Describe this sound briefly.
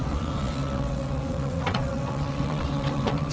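JCB 3DX backhoe loader's diesel engine running steadily under working load, with a steady whine that wavers in pitch a few times. Several sharp clanks sound as the backhoe bucket digs into the soil.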